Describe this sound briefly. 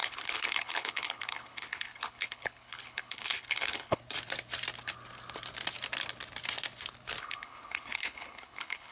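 Foil Pokémon booster pack wrapper being torn open and crinkled.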